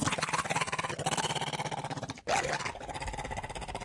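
A man's voice growling in a deep, gravelly, monster-like way, in two long stretches with a short break about two and a half seconds in.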